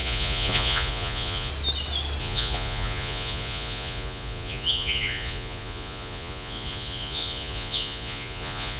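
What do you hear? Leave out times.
Forest birds calling with short chirps and brief whistled glides scattered throughout, over a steady low hum.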